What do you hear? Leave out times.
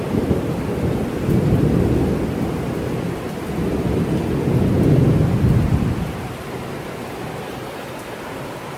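Thunderstorm: steady rain hiss.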